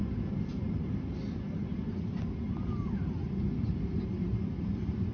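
Steady low rumble of cabin noise inside a Boeing 777-300ER airliner, with a few faint ticks over it.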